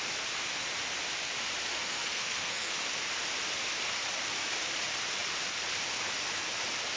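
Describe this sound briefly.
Steady rush of falling water from a waterfall.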